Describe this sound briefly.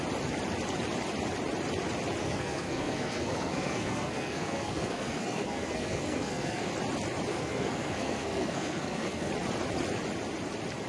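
River rapids rushing steadily.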